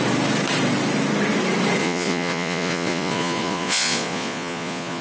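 Plastic air filter housing cover of a Honda Mobilio being pressed back into place and clipped shut by hand: a light click about half a second in, then a sharp plastic snap about three and a half seconds in, over a steady low hum.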